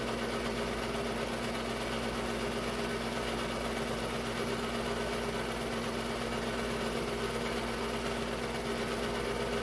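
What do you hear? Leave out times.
Technicolor 810 8mm film-loop projector running: a steady, unchanging mechanical hum from its motor and film mechanism.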